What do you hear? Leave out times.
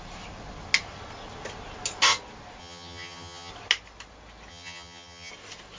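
Hard plastic battery holder clicking, knocking and scraping as it is handled and fitted into the battery compartment of a Hacker Super Sovereign radio.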